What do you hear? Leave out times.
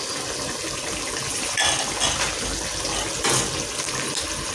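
Somali halwa bubbling in a pot on the stove: a faint, steady sizzling hiss.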